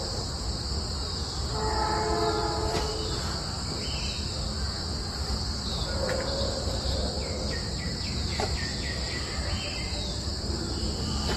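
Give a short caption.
Insects trilling steadily and faintly at a high pitch, with a few short bird chirps now and then.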